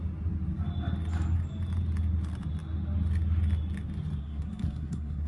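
A wooden rolling pin rolled and pressed over roasted cumin seeds on a ceramic plate, coarsely crushing them, with scattered small clicks and crackles. A steady low hum runs under it.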